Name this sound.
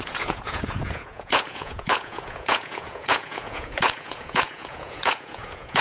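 pistol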